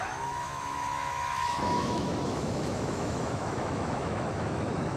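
Small home-built electric RC plane's motor and propeller whining at throttle, the pitch creeping up slightly; about two seconds in, once the plane is thrown, the whine gives way to a steady rushing of air and propeller noise in flight.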